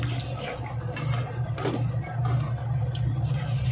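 Plastic slotted turner stirring and scraping through a cream sauce in a metal pan, in short irregular strokes, over a steady low hum.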